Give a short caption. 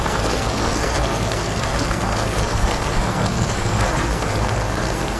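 Rain falling on a city street, with a steady low engine hum of traffic and footsteps of someone walking through it; scattered sharp drips and taps.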